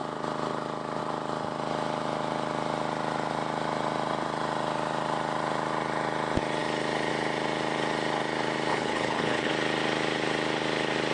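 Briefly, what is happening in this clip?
WP 30 petrol water pump's 6.5 hp four-stroke engine running at a steady speed.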